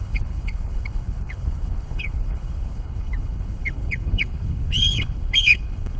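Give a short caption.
Ospreys calling at the nest.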